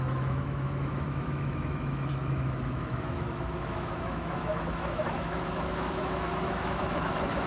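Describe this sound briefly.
Vögele Super 1800-3i tracked asphalt paver running.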